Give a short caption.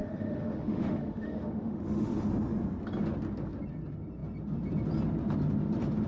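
Manx Electric Railway electric tramcar running along the track, heard from its open front platform: a steady rumble of wheels with clicks over rail joints.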